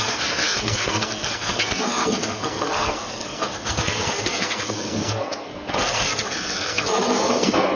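Loud hissing in two bursts that start and stop abruptly: a long one of about five seconds, then a short one of about two seconds.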